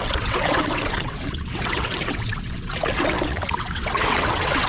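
Water sloshing and splashing around a person wading waist-deep while hauling a crab lift net up by its line, with a steady low rumble underneath.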